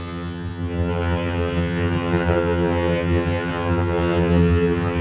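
Airplane flying over: a steady engine rumble that swells a little about a second in.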